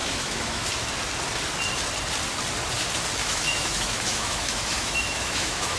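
Steady rain falling, an even hiss of raindrops.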